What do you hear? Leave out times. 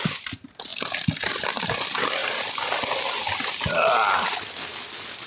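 Clear plastic shrink wrap crinkling as it is torn and pulled off a cardboard box.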